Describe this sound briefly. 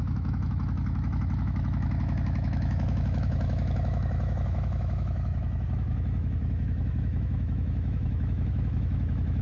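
Harley-Davidson Breakout's Milwaukee-Eight 114 V-twin idling in neutral through aftermarket swept dual exhaust pipes, a steady deep rumble.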